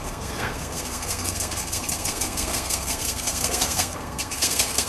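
Pepper mill grinding peppercorns: a faint, quick run of dry, scratchy clicks, with a short pause about four seconds in.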